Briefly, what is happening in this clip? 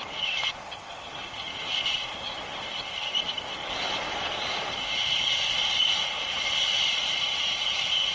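Wind rushing over the camera's microphone in tandem paraglider flight, with scattered small clicks and scrapes.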